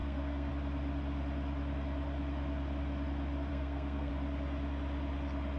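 Kubota excavator's diesel engine running steadily at a constant speed, loud and close.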